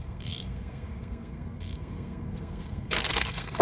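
Plastic zip bag rustling in short bursts, then a louder crunching rustle about three seconds in as hands work around the bagged slave cylinder, over a steady low background rumble.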